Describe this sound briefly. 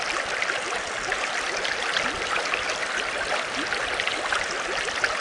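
Aquarium bubbling: a steady stream of small bubbles rising and popping in water, thick with tiny pops and without pauses.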